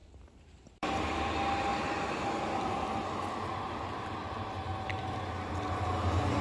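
Yellow Dresden tram passing close by on street track: a steady electric whine over a low rumble of wheels on the rails. It starts abruptly about a second in, and the rumble grows louder near the end.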